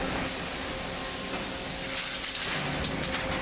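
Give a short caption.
Samuel SMSB6VK30 ingot strapping machine at work strapping a stack of ingots with plastic strap, over a steady machinery hum.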